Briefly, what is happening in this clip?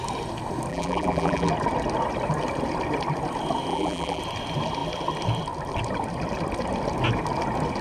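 Scuba regulator breathing heard underwater.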